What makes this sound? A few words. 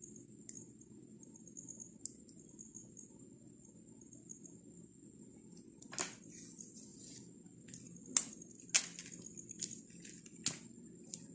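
beads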